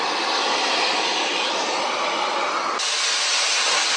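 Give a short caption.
Oxy-fuel cutting torch hissing steadily as it cuts steel.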